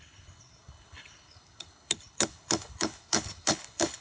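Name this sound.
chopping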